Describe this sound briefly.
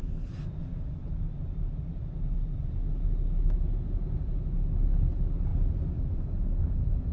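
Car driving along a paved road: a steady low rumble of tyres and engine, heard from the moving car.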